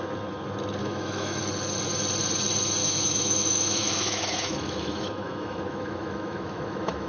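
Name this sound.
electric drill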